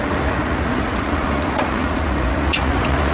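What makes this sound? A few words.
hand tools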